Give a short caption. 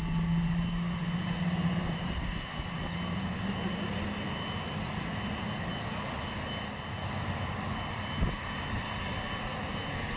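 Boeing 777-300ER's GE90 turbofans running at taxi power: a steady jet-engine drone with a low hum.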